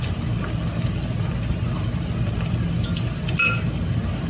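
Mackerel patties frying in hot vegetable oil in a cast-iron skillet: a steady sizzle with many small scattered pops. A single sharp clink with a short ring stands out about three and a half seconds in.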